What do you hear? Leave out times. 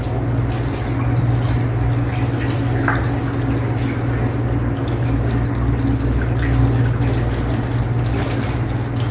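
Water from a sink tap running and splashing over a small wet dog being rinsed in a bathroom sink, with a couple of brief knocks along the way.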